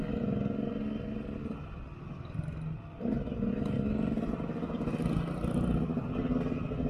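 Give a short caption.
KTM 125 EXC two-stroke single-cylinder enduro engine, heard from on the bike, with the throttle opened and eased off repeatedly.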